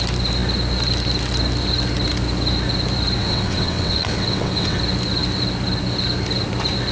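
Crickets chirping in a steady high trill, with one sharp click about three and a half seconds in.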